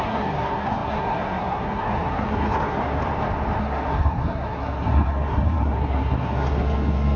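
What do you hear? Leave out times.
Engine drone and road rumble heard from inside the cab of a vehicle driving slowly.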